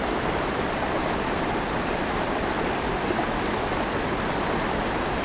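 Creek water running: a steady, even rush of water with no change in level.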